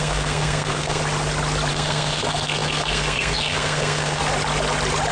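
Water flowing steadily along a narrow stone-lined ditch, an even rushing trickle. A steady low hum runs underneath, and a few short high chirps come a little past halfway.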